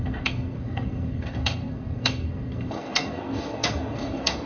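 Hand ratchet clicking in slow, even strokes, a sharp click roughly every half second, as a sway bar nut is tightened down on the front suspension.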